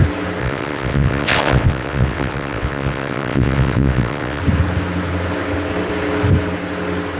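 Ceiling fan running with a steady electric hum, under irregular low thumps. A single sharp knock comes about one and a half seconds in.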